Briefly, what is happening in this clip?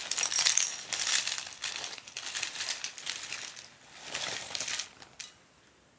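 Foil-lined plastic snack packet crinkling and rustling while crunchy crackers are tipped out of it and clatter into a glass bowl, in several bursts.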